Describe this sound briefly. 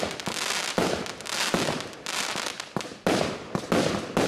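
Klasek Emperor fireworks cake (130 shots, 20 mm calibre) firing a continuous barrage.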